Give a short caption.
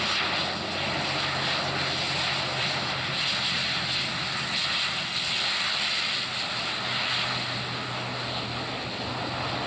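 ATR 72 twin-turboprop running loudly on the runway, its propellers giving a steady low hum under the engine noise.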